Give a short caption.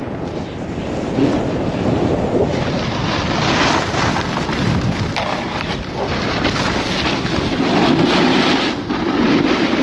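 Wind buffeting the microphone of a camera carried by a moving snowboarder, with the scrape of snowboard edges on packed snow.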